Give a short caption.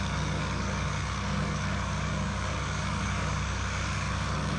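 Open-station John Deere tractor's engine running at a steady speed while driving.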